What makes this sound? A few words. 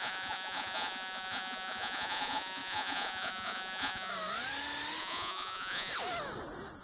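FPV drone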